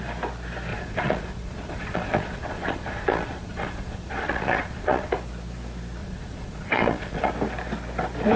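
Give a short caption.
Small cardboard boxes being handled and opened by hand: scattered rustles, scrapes and taps of the cardboard.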